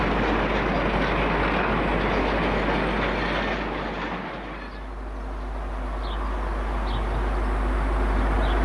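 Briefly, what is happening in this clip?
A diesel-hauled freight train passing.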